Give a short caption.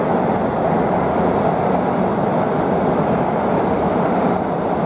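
EF510 electric locomotive hauling a long container freight train through a station: the steady rumble and rattle of the wagons' wheels on the rails.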